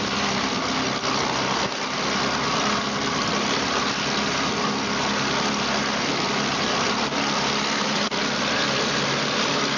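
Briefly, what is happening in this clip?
A boat's engine running steadily at cruising speed, under a constant rushing noise of water and air.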